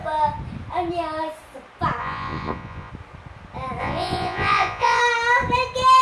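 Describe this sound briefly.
A young boy singing on his own with no accompaniment, in short phrases broken by pauses, ending in long held notes that waver in pitch.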